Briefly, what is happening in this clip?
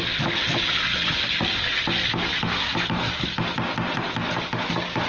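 Snakehead fish frying in hot oil in a wok: a steady sizzle with many small sharp crackles.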